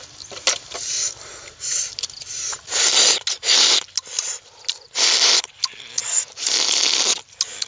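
Eggshell being cracked and peeled by hand close up: four short rasping, crackling rubs in the middle stretch, with small clicks and taps between them.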